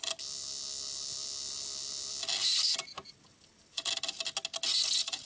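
Yamaha DVD-E600 DVD player's disc drive mechanism trying and failing to read: a few clicks, a steady high whine for about two seconds, a short louder burst, then a run of rapid rattling clicks near the end. The drive cannot spin up or read the disc despite a newly fitted laser pickup.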